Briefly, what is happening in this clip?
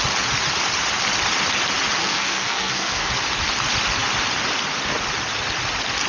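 Fountain jets spraying and splashing into their pool, a steady rush of falling water.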